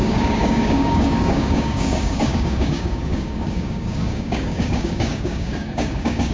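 Indian Railways express train pulling into the platform: an electric locomotive and then its passenger coaches passing close by with a loud, steady rumble of wheels on rails. A thin steady whine is heard as the locomotive goes by, fading after about three seconds, then wheels clicking over rail joints as the coaches pass.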